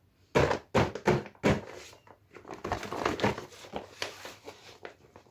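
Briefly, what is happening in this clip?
Clear vinyl toy bag being handled and opened by hand, with crinkling and rustling plastic.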